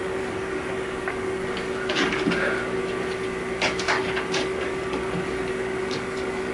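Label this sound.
cat claws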